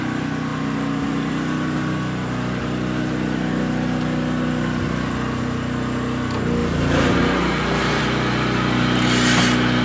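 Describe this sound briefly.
Kalamazoo 8C horizontal metal-cutting band saw running with a steady motor hum.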